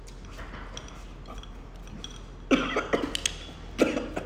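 A woman coughing in two short fits, the first about three seconds in and the second a moment later, with light clicks of chopsticks against a ceramic rice bowl before them.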